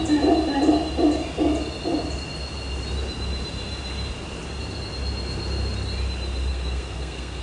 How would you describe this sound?
Soundscapes > Nature
Howler monkey howling in the evening jungle
A howler monkey is calling in the evening jungle near Monteverde in Costa Rica. Some birds are singing, cicadas are chirping, and the wind is rustling through the trees. Recorded with an iPhone 12 Pro.